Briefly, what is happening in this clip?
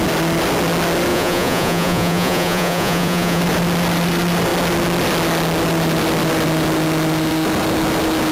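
Skybug RC model plane's motor and propeller running in flight, heard loud and close from a camera under the wing: a steady droning hum whose pitch steps up and down a little a few times as the throttle changes.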